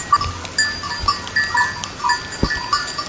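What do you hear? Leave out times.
Cattle in a pasture: a bell on a cow's collar rings on and off with a wavering tone.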